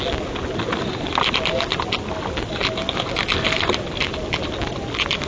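Nylon gill-net mesh crackling and clicking as gloved hands work a lobster free, with clusters of sharp ticks about a second in and again near the end, over a steady low rumble.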